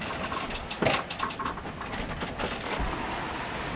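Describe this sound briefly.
Steady rushing wind and water noise aboard a sailboat under way, with scattered light clicks.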